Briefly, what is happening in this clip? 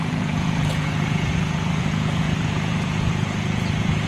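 An engine runs at a steady low hum throughout, without revving or changing pitch.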